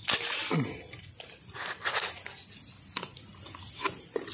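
A single sharp airgun shot about two thirds of half a second in, fired at a fish in the pond; the shot misses. A brief falling vocal exclamation follows, then a few light handling clicks.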